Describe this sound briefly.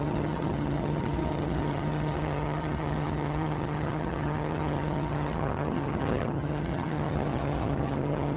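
Small 50cc two-stroke motorbike engine running under way at mostly steady high revs, with heavy wind noise buffeting the microphone.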